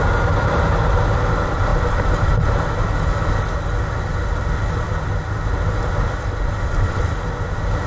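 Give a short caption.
Motorcycle engine running under way, with a steady rumble of wind on the microphone.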